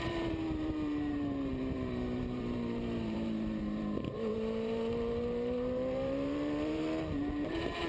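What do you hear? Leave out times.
Suzuki GSX-R1000's inline-four engine at racing speed, heard from a camera on the bike over wind rush.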